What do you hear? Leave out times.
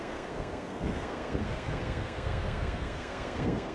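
Sea waves washing against the shore, with gusty wind rumbling on the microphone.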